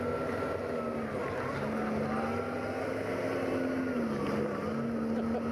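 VW Beetle autocross cars' air-cooled flat-four engines running at low revs as they drive slowly in a line. The engine note holds steady and dips briefly twice, about one and a half seconds in and again about four seconds in.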